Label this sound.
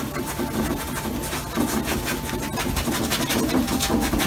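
paintbrush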